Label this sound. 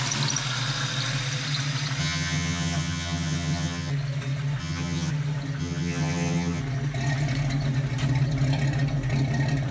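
car engine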